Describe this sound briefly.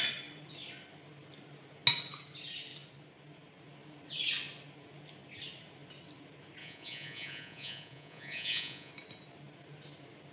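Metal spoon and fork clinking against ceramic plates and bowls while eating.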